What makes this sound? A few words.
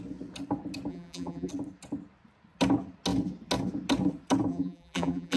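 wood knocking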